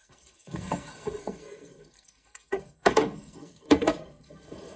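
A Cosori air fryer basket being loaded and pushed into the machine: a scraping shuffle about a second in, then a few sharp clunks in the middle, the two loudest about a second apart, as it knocks into place.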